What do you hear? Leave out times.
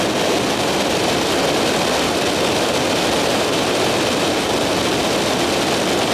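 Skyranger microlight in flight, its engine, propeller and airflow making a loud, steady rushing drone that does not change in pitch or level.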